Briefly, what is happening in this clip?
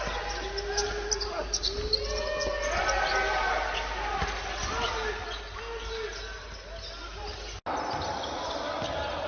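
Live basketball game sound in a large, sparsely filled arena: a ball bouncing on the court, with players and coaches calling out.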